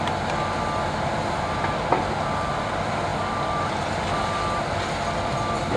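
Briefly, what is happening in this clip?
Liebherr 954 demolition excavator's diesel engine running steadily under hydraulic load.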